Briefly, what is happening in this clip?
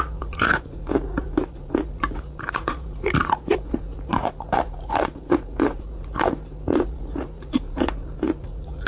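Bites and chewing of pieces of Bogorodsky chalk coated in paste, recorded close for ASMR.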